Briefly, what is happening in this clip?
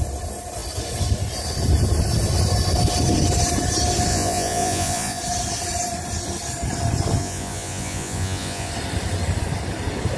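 Goods train hauled by a WAG-12 electric locomotive passing through a curve.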